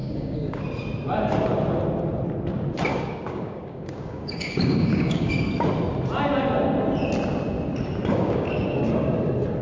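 Badminton rally: sharp racket strikes on a shuttlecock, several of them, with short shoe squeaks on the wooden sports-hall floor, echoing in the large hall over a murmur of voices.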